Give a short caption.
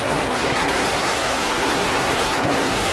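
Wind rushing over the microphone of a moving vehicle.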